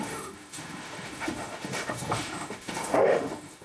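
Dogs wrestling in play, with scuffling and dog vocalizations.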